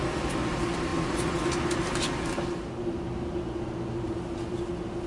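Steady mechanical hum with a hiss, from a car idling at a car-wash entrance and the wash machinery running in the bay. The hiss drops away about two and a half seconds in, leaving the hum.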